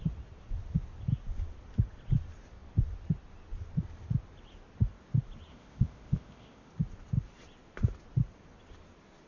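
Footsteps on a gravel road, picked up by a body-worn camera as a string of dull low thuds at a walking pace, about two a second, growing fainter toward the end.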